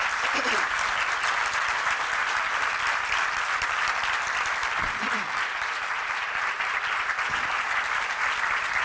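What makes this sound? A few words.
applause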